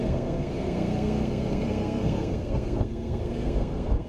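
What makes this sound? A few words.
motorcycle engine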